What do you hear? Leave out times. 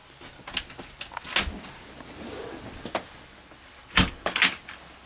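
Knocks and clicks of a wooden cabin panel being pressed and worked free to open the engine compartment: a scatter of sharp taps.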